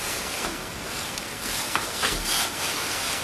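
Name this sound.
hand truck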